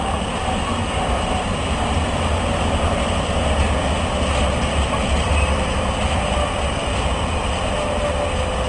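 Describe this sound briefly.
DB class 363 (V60) diesel shunting locomotive moving slowly past, with a steady engine and running rumble.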